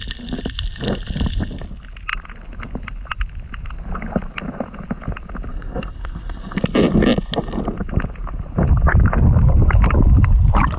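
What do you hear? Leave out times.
Underwater sound from a snorkeller's camera.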